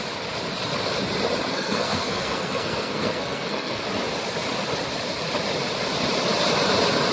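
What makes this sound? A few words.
sea waves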